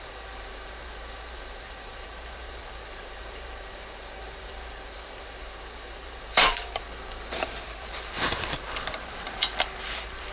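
A single shot from a .22 AirVenturi Avenger Bullpup PCP air rifle fitted with a Donny FL Sumo moderator: one sharp crack about six and a half seconds in. A few seconds later come clicks and handling noise as the rear side lever is worked to load the next pellet.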